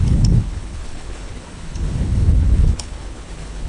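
Computer keyboard keys clicking a few times as text is typed, over a dull low rumble that comes in two stretches.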